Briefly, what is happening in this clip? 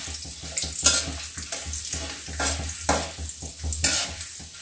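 Chana dal and urad dal frying with cumin seeds in hot ghee in a kadhai, sizzling steadily, while a spatula scrapes across the pan in repeated irregular strokes as the dal is stirred.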